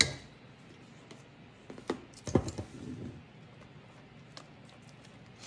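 A metal spoon clinking against a stainless steel mixing bowl, with a couple of sharper knocks a little over one and a half seconds in, then a wooden spoon softly folding and scraping through the thick creamy pudding mixture.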